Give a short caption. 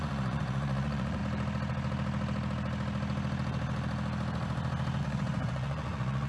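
Detroit Diesel 3-53 three-cylinder two-stroke diesel engine of a Michigan Clark BL700 backhoe loader running steadily.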